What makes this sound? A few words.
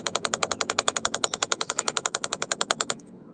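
clicking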